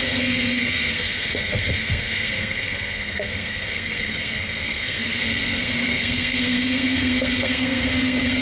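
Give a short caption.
Wind rushing over a hang glider and its wing-mounted camera in flight, with a steady low hum under the hiss.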